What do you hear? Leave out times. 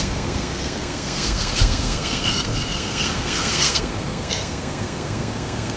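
Wooden rolling pin rolling over scone dough on a floured wooden board: soft rubbing and scraping strokes.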